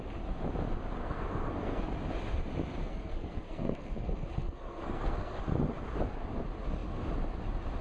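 Wind rushing over a shirt-pocket camera's microphone on a moving electric bike: a steady low rumble with frequent gusty buffets.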